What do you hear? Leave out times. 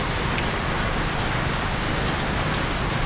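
Night insects.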